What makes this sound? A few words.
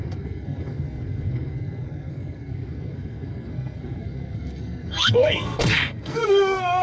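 car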